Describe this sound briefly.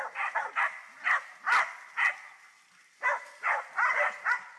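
A young hog dog bay-barking at a wild hog it has stopped: fast, steady barks in long runs.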